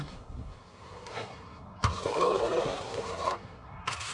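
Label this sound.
trowel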